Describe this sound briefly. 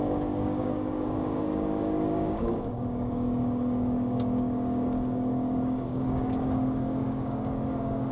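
Alfa Romeo 156's Busso V6 engine heard from inside the cabin while the car is driven hard.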